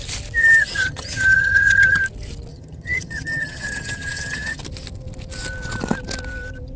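Someone whistling a run of long, level notes at nearly the same pitch, each held about a second, the first loud and the later ones fainter. A faint steady hum sits underneath.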